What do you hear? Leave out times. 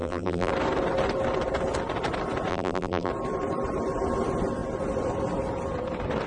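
Speedboat engine running steadily at speed, with wind buffeting the microphone.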